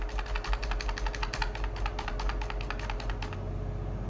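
Computer keys tapped rapidly and repeatedly, several clicks a second, stopping about three and a half seconds in: stepping back through the moves of a chess game on screen.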